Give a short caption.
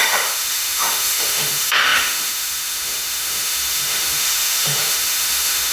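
Mushrooms and vegetables sizzling in a frying pan.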